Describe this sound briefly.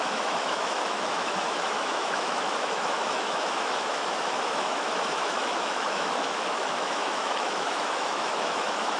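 Shallow mountain river rushing over stones: a steady, unbroken rush of running water.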